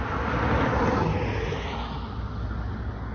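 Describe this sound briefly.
A car passing close by on the road.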